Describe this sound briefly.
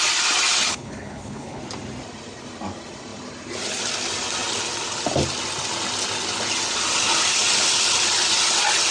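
Onions, green chillies and herbs frying in hot oil in a pan, a steady loud sizzle, with chopped tomatoes later frying in and being stirred with a spatula.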